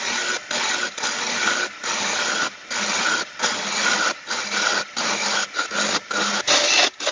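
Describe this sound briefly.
Turning chisel cutting a spinning oak spindle on a wood lathe: a hissing, scraping cut that breaks off and resumes again and again as the tool is moved along the work.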